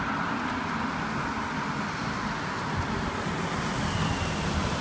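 Cars moving off over a level crossing as it reopens: steady road-vehicle running noise, with a second car passing close near the end.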